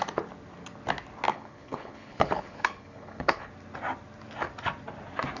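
Stiff clear plastic packaging being pried and forced open by hand: an irregular run of sharp plastic clicks and cracks, the strongest about two and three seconds in.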